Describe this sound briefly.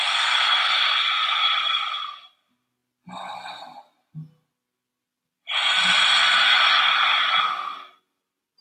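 A woman's deep, audible breaths while holding a seated yoga twist.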